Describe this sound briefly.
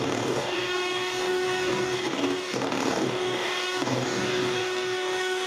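Electric hand mixer whipping meringue in a stainless steel bowl, its motor running at a steady pitch.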